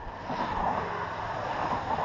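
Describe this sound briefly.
Wind buffeting the microphone, with a car passing close by.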